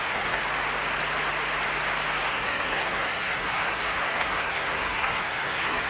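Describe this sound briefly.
Audience applauding steadily, with a faint steady low hum underneath.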